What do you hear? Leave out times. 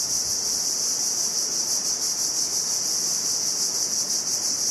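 Loud, steady insect chorus of tropical forest: a dense high-pitched buzz that never lets up.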